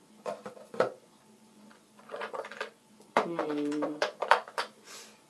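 Small glass nail polish bottles clinking and knocking against each other as they are rummaged through, in a scattered series of sharp clicks. There is a brief low hum about halfway through.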